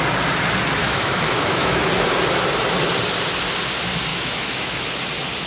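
Automatic car wash heard from inside the car: a steady rush of water spray and rotating brushes against the bodywork over a low mechanical hum, easing off a little in the second half.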